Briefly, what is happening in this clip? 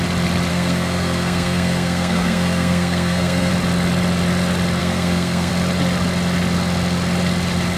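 Evinrude outboard motor running steadily, heard close up from the boat it drives.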